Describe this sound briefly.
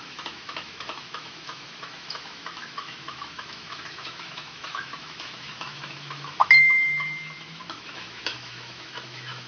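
Metal spoon stirring milk in a stemmed drinking glass, a rapid run of light clinks against the glass.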